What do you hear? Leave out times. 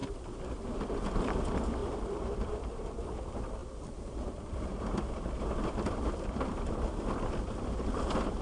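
2001 Jeep Wrangler TJ crawling along a rough dirt and rock trail, heard from inside the cab: a steady low rumble of engine and tyres, with scattered knocks and rattles as it goes over bumps.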